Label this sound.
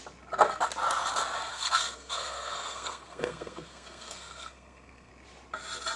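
trowel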